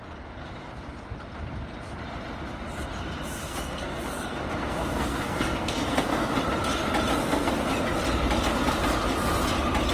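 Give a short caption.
R179 subway train approaching on elevated track and pulling into the station.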